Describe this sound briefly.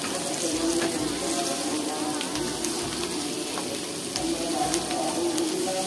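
Sliced onions and ginger-garlic paste sizzling steadily in hot oil in a nonstick pan, stirred with a wooden spatula, with occasional light ticks of the spatula against the pan.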